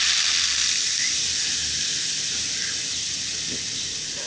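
Styrofoam beads pouring into a bowl of acetone nail polish remover, then a steady fizzing hiss that slowly fades as the beads dissolve.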